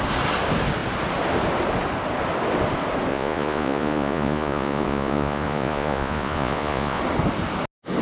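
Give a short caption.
Rushing whitewater rapids on a river in spate heard close up from a kayak, with water splashing around the paddle and boat and wind buffeting the helmet-mounted microphone.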